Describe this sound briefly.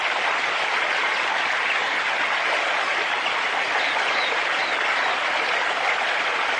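Steady rushing noise like running water.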